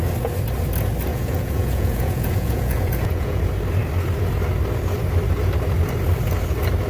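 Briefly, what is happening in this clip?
Steady low mechanical rumble of running machinery, with faint light clicks of a hand ratchet working on the fasteners.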